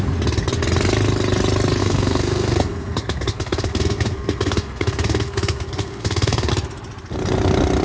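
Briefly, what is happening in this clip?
The 15 hp four-stroke engine of a Mud-Skipper Feather Lite surface drive mud motor running under way, pushing a jon boat.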